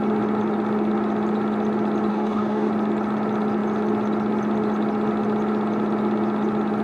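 An 8mm film projector running: a steady mechanical hum with a faint, fast, regular ticking from the film mechanism.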